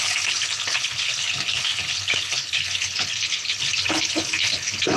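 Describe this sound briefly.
Sliced chillies sizzling in hot oil in a wok.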